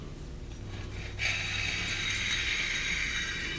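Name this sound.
hiss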